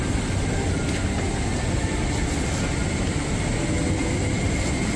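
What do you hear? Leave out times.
Steady cabin noise inside a Boeing 777-200ER parked at the gate: the even hum and rush of the cabin air system.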